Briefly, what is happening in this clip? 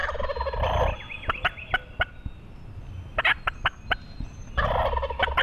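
A wild turkey gobbler (longbeard) gobbling on the roost.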